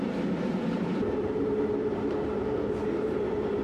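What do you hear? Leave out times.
Running noise inside a moving bus or tram: a loud, steady rumble and rattle.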